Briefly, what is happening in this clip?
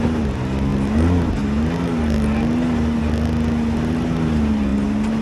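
Can-Am Maverick X3's turbocharged three-cylinder engine worked on and off the throttle over rocky ground, its pitch rising and falling again and again.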